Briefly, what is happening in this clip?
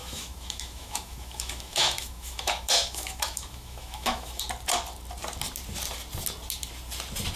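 Sony MEX-M70BT car stereo head unit being slid into a black plastic Metra 99-9600 mounting kit: scattered plastic-on-metal clicks, scrapes and knocks of handling.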